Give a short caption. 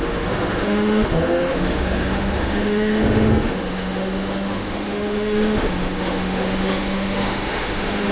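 Renault Clio Cup race car engine at full throttle, heard inside the cockpit.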